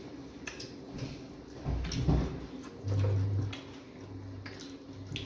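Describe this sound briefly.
Close-up eating sounds of fufu and vegetable soup eaten by hand: wet chewing, lip smacks and fingers squishing the soft dough, heard as scattered short moist clicks.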